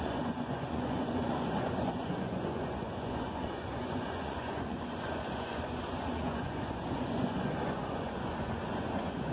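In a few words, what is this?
train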